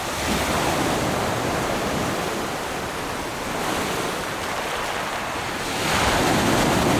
Waves and tides, Small beach
Zoom H6 + Rode NT4